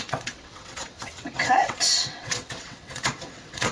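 Scissors cutting through a plastic baseball-card sleeve sheet: a run of sharp, irregular snips and clicks as the blades close.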